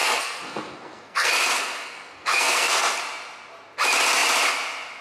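Tokyo Marui M16 Vietnam electric airsoft gun firing five short full-auto bursts, each starting abruptly and fading away, the last one cut off suddenly.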